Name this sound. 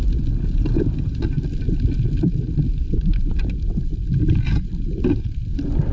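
speargun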